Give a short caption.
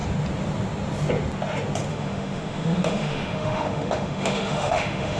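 A spatula knocking and scraping against the metal kadai while rava kesari, loosened by the added sugar, is stirred.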